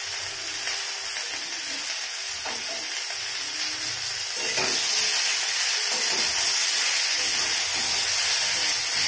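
Potato, carrot and brinjal pieces with fresh ginger paste sizzling as they fry in oil in a metal kadai over a high gas flame, stirred with a metal spatula. The sizzle grows louder about four and a half seconds in, once the stirring starts.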